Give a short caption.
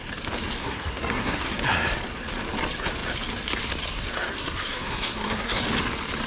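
Mountain bike riding over rough, rocky singletrack: a steady rush of tyre and wind noise with scattered knocks and rattles from bumps.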